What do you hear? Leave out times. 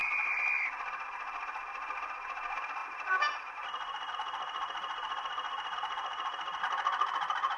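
Sound-fitted Bachmann Class 20 model diesel locomotive playing its engine sound: a steady diesel running with a high whine that climbs slowly in pitch.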